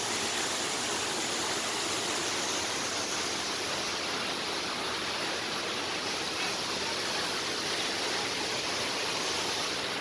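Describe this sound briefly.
Steady noise of a waterfall, water pouring over rock.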